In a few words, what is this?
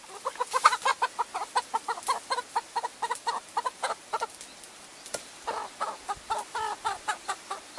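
chicken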